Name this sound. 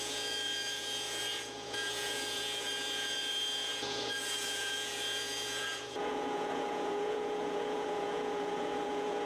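table saw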